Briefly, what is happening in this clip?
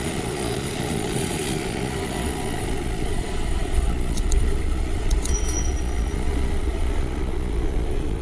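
Diesel engine of a Hamm 3516 single-drum road roller running steadily, with a reversing alarm beeping in several stretches.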